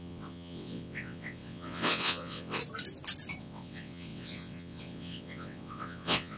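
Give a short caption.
Miniature stainless-steel toy kitchen utensils clinking and tapping as they are handled and set down on a wooden table, in scattered light clicks.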